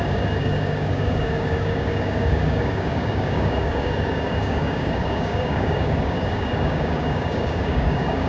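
Mumbai Metro MRS-1 train (BEML-built, Hitachi silicon-carbide inverter driving permanent-magnet motors), heard from inside the car as it runs steadily along the line. A constant low rumble of wheels and running gear carries a thin, steady high whine over it.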